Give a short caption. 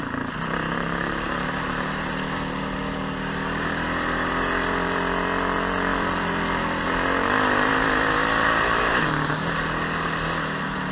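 Motorcycle engine running at low road speed.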